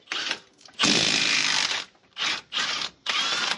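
Power tool run in repeated bursts, some about a second long and some short, loosening and backing out two large 22 mm bolts.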